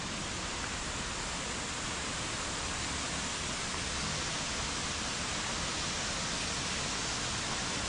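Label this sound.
waterfall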